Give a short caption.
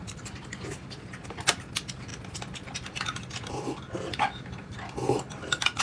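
People eating at a table: scattered light clicks and taps of tableware, a few louder knocks, and some chewing.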